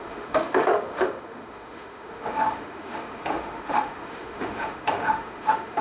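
Wooden spatula scraping and knocking against a non-stick kadai while stirring grated fresh coconut frying in ghee. A burst of loud knocks comes about half a second in, then lighter strokes follow every half second or so.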